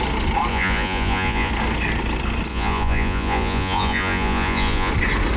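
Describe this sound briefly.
Small birds chirping, with quick high descending notes repeated over a faint low rumble.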